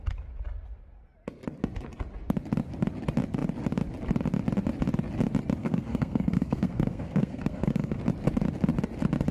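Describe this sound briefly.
Aerial firework shells bursting in a dense, continuous barrage of overlapping bangs and crackle.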